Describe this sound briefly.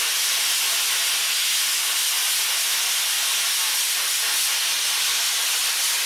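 Plasma cutter cutting steel plate.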